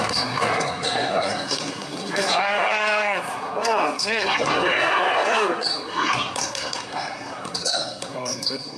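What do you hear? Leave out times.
A basketball being dribbled, bouncing repeatedly on a gym court during live play, with voices and reverberation from a large hall.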